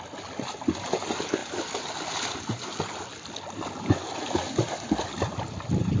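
Floodwater splashing and trickling, with a run of small, irregular splashes.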